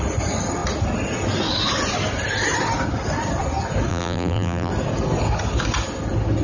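Brushless electric motors of 1:10 touring cars (13.5T and 8.5T) whining at high pitch, rising and falling again and again as the cars accelerate and lift through the corners and onto the straight. A few sharp ticks break in now and then.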